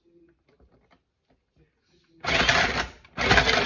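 Electric ice shaver's motor running in two short bursts, about a second each, starting about two and a half seconds in, grinding ice cubes into shaved ice.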